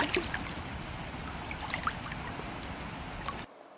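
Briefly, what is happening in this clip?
Water at the lake edge where a carp lies in a landing net.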